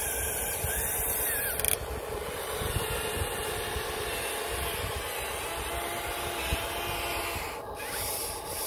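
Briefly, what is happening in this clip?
Remote-controlled scale model excavator at work, its small electric motors whining with a pitch that rises and falls as the arm and body move, over a steady hiss.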